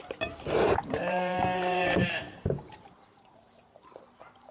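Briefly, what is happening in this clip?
Wet squelching and slapping of raw chicken pieces being kneaded by hand in marinade in a glass bowl.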